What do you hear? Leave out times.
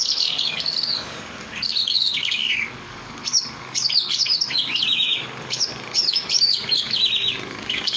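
A caged songbird singing long runs of rapid chirping, warbling phrases, with short pauses between bursts.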